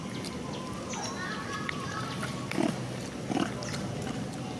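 Long-tailed macaques making short squeaky calls, with a few sharp clicks scattered through, the loudest a little past the middle.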